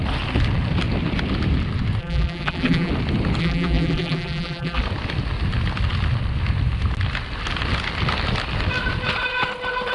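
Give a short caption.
Mountain bike riding on a dirt trail: wind buffeting the camera microphone with tyre and trail noise and rattling clicks from the bike.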